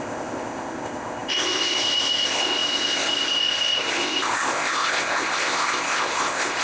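Cordless stick vacuum cleaner switching on about one and a half seconds in, running with a steady high whine for about three seconds. It is followed by a louder rushing hiss for a couple of seconds that then drops back to low room noise.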